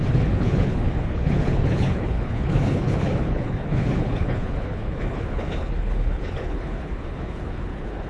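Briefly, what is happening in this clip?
JR Chuo-Sobu Line local train passing on an elevated railway viaduct.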